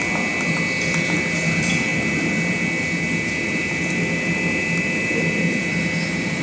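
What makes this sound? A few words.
machinery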